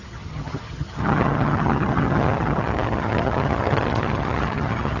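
Car tyres hissing on a wet, slushy road, heard from inside the moving car. A low, quieter rumble at first; about a second in the hiss jumps suddenly louder and stays steady.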